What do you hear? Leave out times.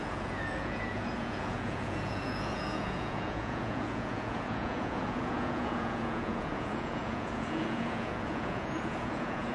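Steady city traffic noise from the road below: a continuous mix of car and bus engines and tyres, with a low hum underneath.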